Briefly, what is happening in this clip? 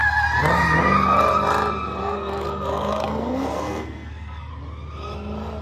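A car's engine revving hard while its tyres squeal and slide through a drift.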